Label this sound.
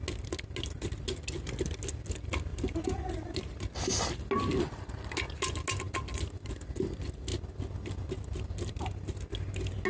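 stirring pot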